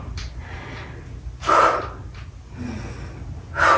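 A woman breathing out hard about every two seconds, in time with her Bulgarian split-squat reps: heavy breathing from exertion.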